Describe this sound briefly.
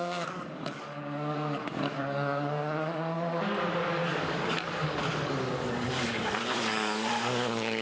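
Škoda Fabia R5 rally car's turbocharged four-cylinder engine driven hard, the revs climbing and dropping again and again through gear changes and corners.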